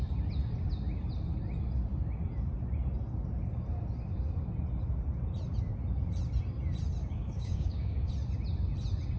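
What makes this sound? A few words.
animal call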